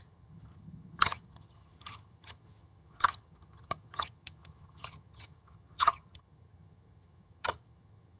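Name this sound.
slime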